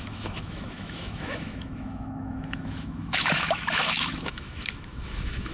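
A largemouth bass dropped back into the lake over the side of a boat: one sharp splash about three and a half seconds in, with a brief wash of water after it. A low steady hum runs underneath.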